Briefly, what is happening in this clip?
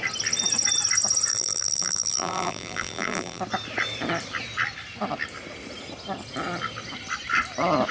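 Khaki Campbell ducks quacking softly and intermittently.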